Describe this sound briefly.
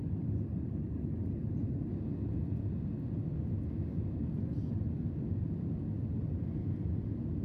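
Steady jet-airliner cabin noise inside an AirAsia Airbus A320-family jet climbing out after takeoff: engine thrust and rushing air make an even, unbroken low rumble.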